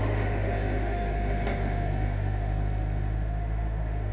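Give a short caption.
Bobcat 751 skid steer's diesel engine running steadily.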